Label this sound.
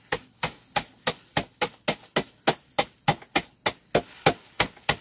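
kitchen knife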